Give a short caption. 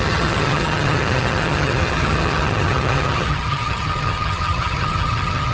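Truck engine running, its low hum stepping up and down.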